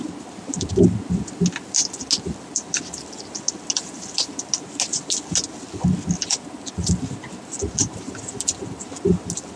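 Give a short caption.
Parrots clambering on a PVC perch stand: scattered light clicks and taps of beaks and claws.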